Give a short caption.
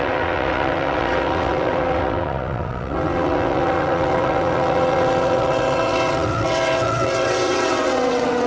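Freight locomotive air horn sounding two long blasts.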